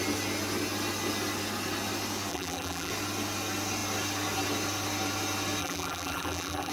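A steady machine noise, such as an electric motor or power tool running, with a constant low hum under an even hiss. It starts and cuts off abruptly.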